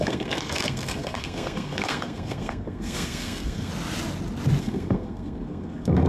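Plastic grocery bag and bag of granulated sugar crinkling and rustling as they are handled on a glass table, with a soft steady hiss in the middle and one heavier knock near the end.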